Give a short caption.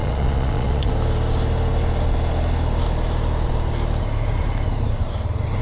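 Motorcycle engine running at low speed under the rider.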